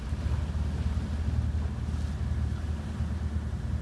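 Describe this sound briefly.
A lifeboat's engine droning steadily under way, with sea water rushing and splashing along the hull.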